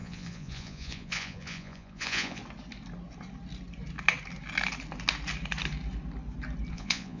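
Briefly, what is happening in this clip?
Paper crinkling and rustling as the monkeys handle cake paper, mixed with small clicks and taps.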